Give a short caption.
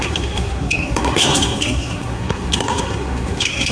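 Tennis rally on a hard court: a string of sharp racket-on-ball strikes and ball bounces, with short squeaks of shoes on the court surface between them.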